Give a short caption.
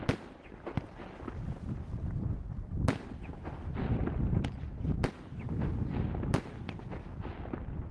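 A 50 mm salute firework cake firing shot after shot.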